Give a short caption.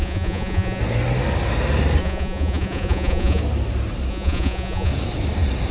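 Road traffic: a slow queue of cars idling and creeping past, a steady low rumble of engines and tyres.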